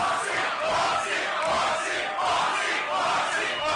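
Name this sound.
crowd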